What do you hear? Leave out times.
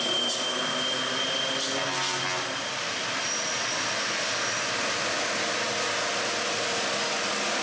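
Heavy Isuzu Giga diesel crane trucks labouring uphill under load.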